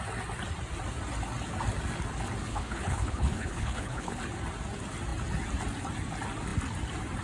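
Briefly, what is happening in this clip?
Water trickling steadily in an otter pool, under a low, uneven rumble of wind on the microphone.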